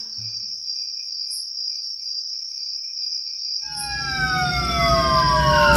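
Crickets trilling steadily and faintly. About four seconds in, a low rumble swells and several tones slide down in pitch together, growing louder toward the end.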